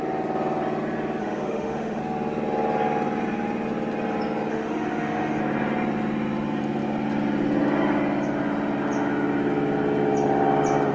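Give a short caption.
N-scale model train running along the track, its small locomotive motor and gearing giving a steady hum that swells and fades a little.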